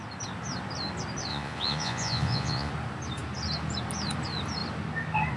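Small birds chirping: a rapid run of quick, high, falling chirps for several seconds, then a short, thinner level note near the end, over a low steady background rumble.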